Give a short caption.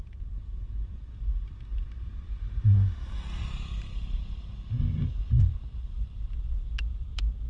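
Steady low wind and road rumble from riding a bicycle.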